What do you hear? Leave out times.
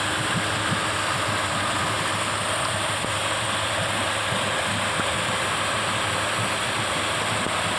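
Twin Honda 200 hp V6 four-stroke outboard engines running steadily under way, heard close up with their cowlings off, under a constant rushing hiss.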